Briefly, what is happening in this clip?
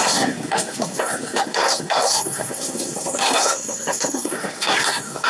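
Metal spatula scraping and clinking against a black kadai while stirring and turning fried rice, in irregular strokes.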